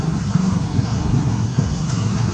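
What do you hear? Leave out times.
Engine of a passing motor vehicle with a steady low hum.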